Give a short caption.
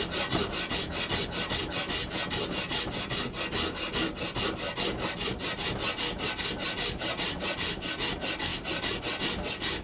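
A hand file rasping back and forth across a buffalo horn walking-stick handle held in a vise, taking horn away to close a gap in the fit.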